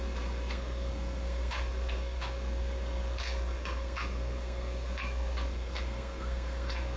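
Dumbbell clicking in small clusters of two or three about every second and a half, in time with hammer-curl repetitions, over a steady low hum.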